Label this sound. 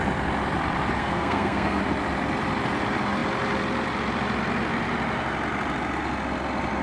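motor grader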